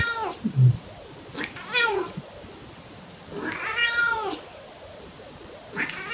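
Black cat meowing four times, each meow rising and falling in pitch, the third one the longest. A low thump about half a second in is the loudest sound.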